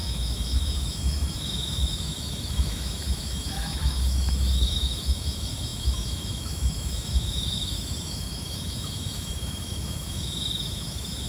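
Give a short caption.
Crickets and other night insects chirping steadily in a high, overlapping trill.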